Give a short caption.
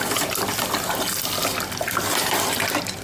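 Wooden spoon stirring beef bones through thick curry gravy in an aluminium pot: wet, sloppy stirring with irregular crackles and scrapes. The gravy is being fried down (bhuna) on the heat after yogurt has been added.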